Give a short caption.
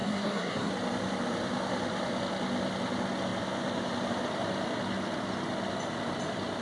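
A fishing crabber's diesel engine running with a steady low drone as the boat motors away, slowly growing fainter as it draws off.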